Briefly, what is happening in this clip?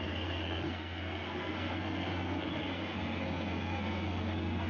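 Diesel engines of loaded Hino trucks labouring uphill under heavy load, a steady low rumble with the noise of passing traffic.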